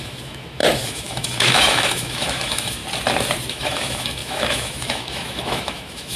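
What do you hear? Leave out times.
Dyed gym chalk crushed and crumbled by hand in a heap of loose chalk powder: soft, dry crunching and squishing of the powder, broken by several sharp cracks as chunks snap apart.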